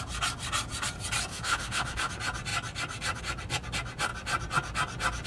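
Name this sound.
razor blade scraper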